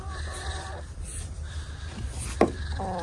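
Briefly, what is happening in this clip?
Several hens clucking and calling in short, scattered phrases.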